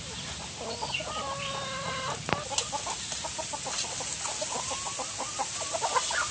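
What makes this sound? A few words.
chicken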